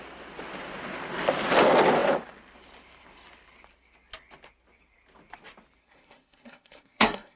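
A car on a dirt yard skidding to a stop, the sound of tyres and engine building to a loud peak about two seconds in and then cutting off. Quiet follows, with scattered small knocks and one sharp knock near the end.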